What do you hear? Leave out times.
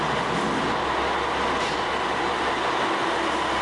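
JR West KiHa 47 diesel railcar idling at the platform: a steady engine rumble with a continuous low hum.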